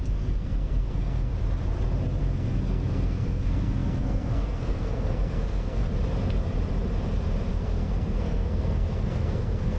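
Cruise boat under way, its engine giving a steady low drone, mixed with the rush of wind and water past the hull.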